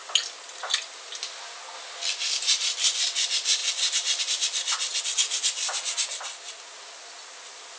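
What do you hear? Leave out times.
Salt crumbled between fingertips and sprinkled over green beans in a stainless steel pot.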